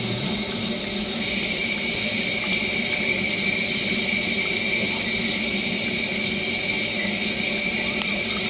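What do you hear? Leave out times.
Kitchen faucet running steadily into a stainless steel sink.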